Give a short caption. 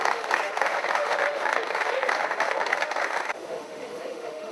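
Crowd applauding.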